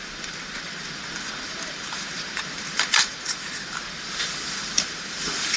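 Small plastic folding drone being handled, two sharp clicks close together about three seconds in, with a few faint ticks around them, as its arms are folded against the body.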